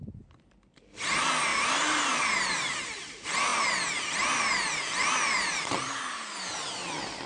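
Power drill with a small bit drilling out a stripped screw in a knife's pivot, its motor whine rising and falling about once a second as the trigger and pressure vary, with a brief break in the middle. The drilling stops sharply near the end, where the drill bit snaps and flies off.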